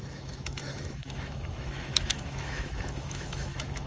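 Mountain bike rolling over a grassy dirt trail: a steady low rumble with a few light clicks and rattles about two seconds in.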